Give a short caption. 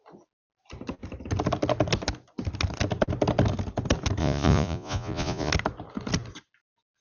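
Typing on a computer keyboard.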